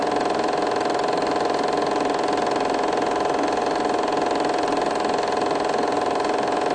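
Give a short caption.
8mm film projector running: a steady, unchanging mechanical whir with a strong hum.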